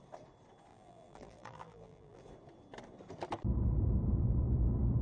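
A few light clicks and knocks, then, almost three and a half seconds in, a sudden switch to the loud, steady, low rumble of a vehicle's engine and road noise as it drives along.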